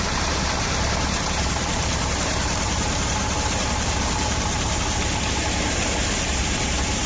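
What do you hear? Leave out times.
Engine-driven threshing machine running steadily while bundles of dried lentil plants are fed into its drum for threshing: a loud, even drone with a steady low throb and a wide hiss over it.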